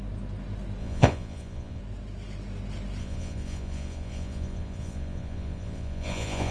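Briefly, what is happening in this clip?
Metal parts of a barber chair's hydraulic lift cylinder being handled and knocked about on a metal workbench.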